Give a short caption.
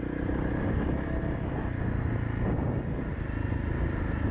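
Honda CRF250L's single-cylinder four-stroke engine running under a working throttle, its pitch rising and falling with speed.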